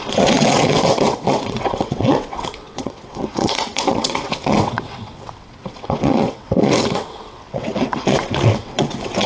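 Clear plastic wrap and packing tape on a cardboard parcel being slit and torn open, crinkling and crackling in irregular bursts with sharp scrapes and pulls.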